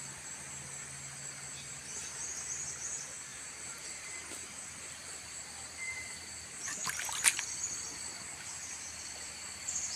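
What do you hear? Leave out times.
Fast-flowing river rushing and swirling past the bank, with a steady high insect chorus, crickets or cicadas, above it. A few short, sharp sounds stand out.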